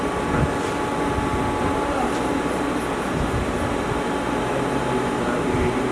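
Steady machine hum and hiss from a powered-up CNC lathe standing with its spindle stopped, with a faint steady whine over it.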